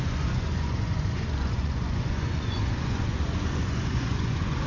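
Steady road traffic noise, a continuous low rumble.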